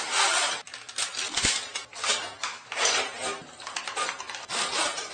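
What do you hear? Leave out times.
Irregular clattering and rustling handling noise.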